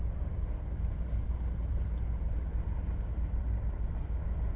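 Steady low rumble of wind buffeting the microphone at the water's edge.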